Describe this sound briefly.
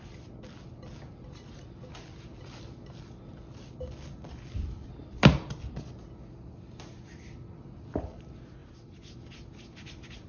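Hands working risen yeast dough in a glass bowl and rolling off dough balls: soft, quiet handling noises and light taps throughout.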